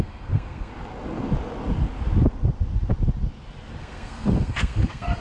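Wind buffeting the microphone of a handlebar-mounted camera on a moving bicycle, in uneven low gusts. A sharp click comes about four and a half seconds in, followed by faint voices.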